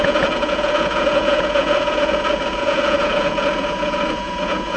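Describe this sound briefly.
Homemade band saw running and cutting through a small wooden block, a steady whirring with a constant whine.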